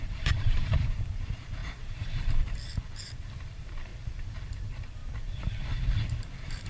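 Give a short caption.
Spinning reel and rod being handled.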